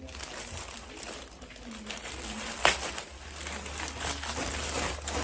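Plastic packet crinkling and rustling as it is handled and pulled at in a struggle to get it open, with one sharp snap a little under three seconds in.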